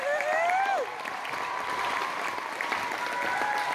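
Audience applauding, with a high wavering "woohoo" cheer through about the first second.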